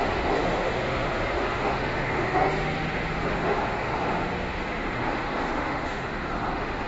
Dingxi Station, New taipei City - MRT platform
MRT platform, Waiting for the train, Sony PCM D50 + Soundman OKM II